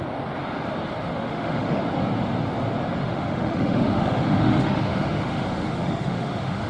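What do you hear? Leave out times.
Jet engines of a Tigerair Airbus A320 rumbling as the airliner rolls along the runway.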